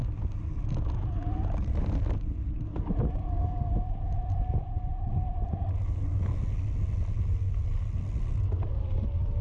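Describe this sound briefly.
Electric mountain bike riding over a dirt trail: heavy wind rumble on the bike-mounted camera's microphone, with a thin motor whine that rises and falls in pitch and cuts in and out, and knocks and rattles from the knobby tyres and frame over the rough ground.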